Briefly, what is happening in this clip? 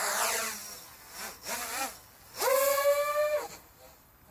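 Racing quadcopter's brushless motors (T-Motor F80 1900kv with Dalprop 7040 props) whining in repeated bursts as the throttle is blipped and the quad takes off, the pitch holding, gliding down or wobbling with each burst.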